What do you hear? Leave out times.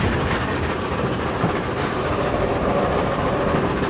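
Steam locomotive 464.202 running at speed, heard from the cab: a steady running rumble with scattered sharp clicks from the wheels over the rails.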